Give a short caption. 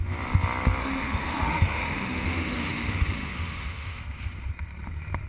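Motocross bike engine revving up and falling off again and again as it is ridden around the track, heard from a helmet-mounted camera, with wind noise on the microphone and frequent sharp knocks.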